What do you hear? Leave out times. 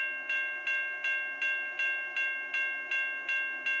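A steady high insect drone.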